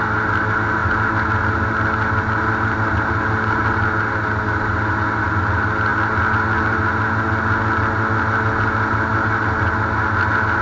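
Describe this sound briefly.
Airboat's engine and air propeller running steadily at cruising speed: a loud, unbroken drone with no change in pitch.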